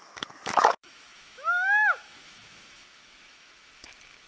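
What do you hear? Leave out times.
Water rushing and splashing around a body-worn camera as a canyoner slides down a waterfall chute.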